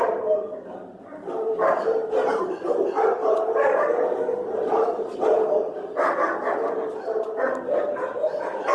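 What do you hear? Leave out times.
Shelter dogs barking and yipping almost without pause, many barks overlapping.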